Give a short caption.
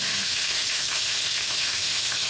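Flour-coated chicken pieces shallow-frying in oil in a frying pan: a steady sizzle with fine crackling.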